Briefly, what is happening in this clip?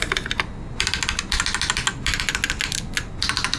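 Typing on a mechanical keyboard with tactile switches: quick runs of keystrokes with short pauses between them.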